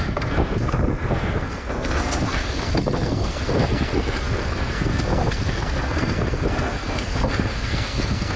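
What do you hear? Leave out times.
Mountain bike descending a dry, dusty dirt trail at speed: wind buffeting the microphone over the tyres running on loose dirt, with frequent knocks and rattles from the bike over bumps.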